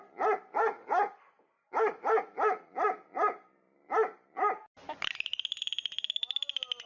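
A dog barking in three quick runs of short barks, about three a second. About four and a half seconds in, the barking gives way to a dolphin's high whistle, chopped by a rapid train of clicks.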